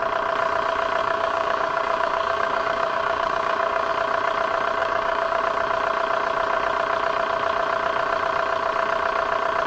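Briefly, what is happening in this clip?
1.9L ALH TDI four-cylinder diesel idling steadily as it warms up to open a newly fitted thermostat and push air out of the cooling system.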